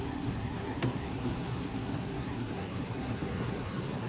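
A steady low rumble, with a single sharp tap of a chef's knife on a plastic cutting board about a second in.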